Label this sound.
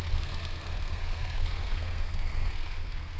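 light aircraft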